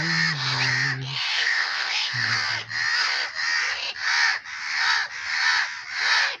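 Crows cawing, a steady run of overlapping harsh caws about one every half second to second. This is typical of crows gathering in alarm over a dead crow.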